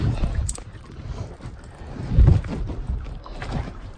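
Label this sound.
handling noise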